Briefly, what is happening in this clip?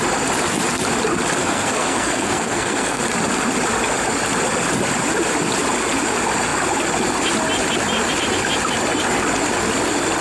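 A steady outdoor background hiss with a constant thin high whine above it, and faint rustles and crinkles as dry pulled weeds are gathered up in a plastic sheet.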